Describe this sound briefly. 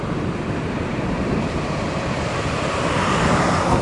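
Wind rumbling and buffeting on the microphone.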